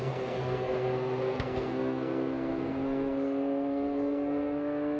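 Sauber Mercedes C11's 5.0-litre twin-turbo V8 and another Group C race car accelerating away, the engine note climbing steadily as they pull through a gear.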